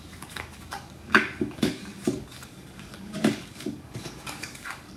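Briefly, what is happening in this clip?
Small squares of paper being handled and crumpled by hand while stacked onto a paper-scrap mini tree: irregular rustling and crinkling with occasional sharp clicks and taps, in a few busier clusters.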